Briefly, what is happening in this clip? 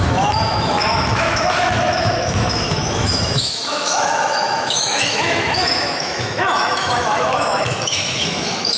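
A basketball being dribbled and bounced on a hardwood court, with players' voices calling out, in a large indoor sports hall.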